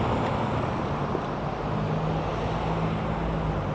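Downtown street traffic: a steady hum of cars with a low vehicle engine running.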